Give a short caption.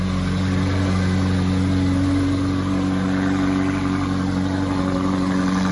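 McLaren Senna's twin-turbo V8 cold starting.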